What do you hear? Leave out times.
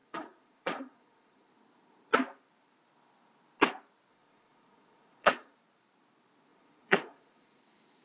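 Empty plastic bleach bottle struck by hand as a drum, a baguala beat: a few quick hollow knocks.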